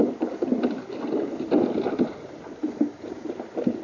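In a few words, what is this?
water splashing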